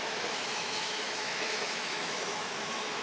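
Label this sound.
train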